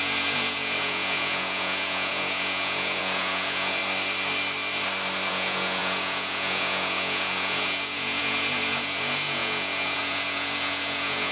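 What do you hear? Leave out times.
Belt grinder running with the steel iron of a Bailey No. 4 hand plane held against the moving belt: a steady abrasive grinding hiss over the motor's hum.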